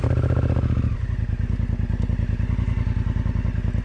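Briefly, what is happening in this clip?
Honda Africa Twin Adventure Sports' parallel-twin engine running steadily while the bike is ridden, with scattered clatter and knocks from the machine on the track.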